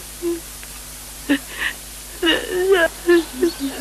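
Short wordless bursts of a human voice, growing more frequent after about two and a half seconds, over a steady low hum in the old film soundtrack.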